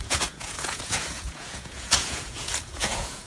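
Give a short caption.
Footsteps of a person walking over snow and then into a concrete bunker, irregular steps with scattered knocks.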